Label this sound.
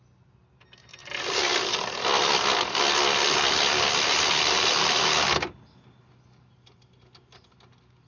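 impact wrench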